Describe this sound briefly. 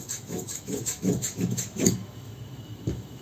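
Large tailor's scissors cutting through fabric on a table.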